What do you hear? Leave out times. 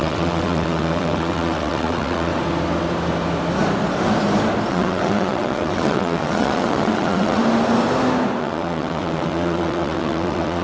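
Deutz-Fahr 6185 TTV tractor's six-cylinder diesel engine running after a cold start.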